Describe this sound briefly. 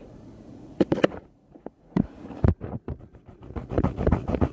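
Handling noise right on the microphone: scattered, irregular knocks and scrapes with quiet gaps.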